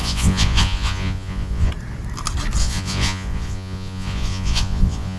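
Fillet knife cutting along the backbone of a queen snapper (onaga), scraping through the flesh with a run of short sharp clicks, thickest in the first second and again a few times later.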